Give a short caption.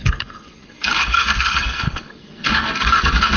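Polaris Ranger utility vehicle's engine revving in three surges of throttle as the vehicle is backed up slowly, with a pulsing low rumble under each surge and lulls between them.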